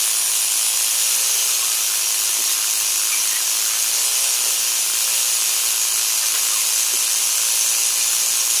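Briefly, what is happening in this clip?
Homemade piston air compressor, a small DC motor driving a syringe piston, running steadily while pumping air into a balloon.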